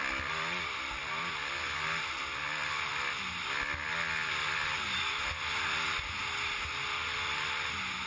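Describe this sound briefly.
Motocross bike engine revving hard and rising and falling in pitch as the rider shifts and works the throttle through turns.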